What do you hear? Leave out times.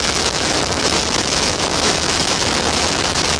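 Wind rushing over the microphone of a moving motorcycle, with steady engine and road noise underneath.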